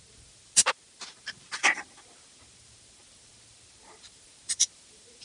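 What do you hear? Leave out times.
Small plastic surprise-egg toy pieces clicking and clattering as they are handled: a few short bursts.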